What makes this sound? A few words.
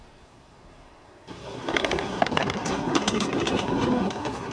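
barn door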